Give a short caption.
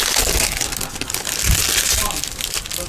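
Foil wrappers of trading-card packs crinkling and tearing as they are ripped open by hand.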